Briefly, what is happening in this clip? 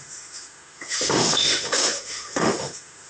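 A spoon stirring and turning thin dry vermicelli as it roasts in oil in an aluminium pot: irregular bursts of scraping and rustling against the pot.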